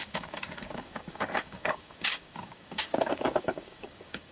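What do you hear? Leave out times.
Scattered clicks, knocks and light rattles of hands handling metal and plastic parts inside a Durst RCP20 print processor: cable connectors being unplugged and a screwdriver working on a fitting.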